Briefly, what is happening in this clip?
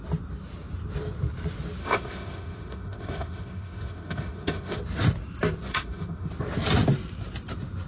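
Hands handling a PVC sump discharge pipe and the sump basin lid.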